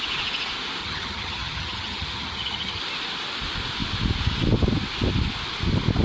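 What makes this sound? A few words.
wind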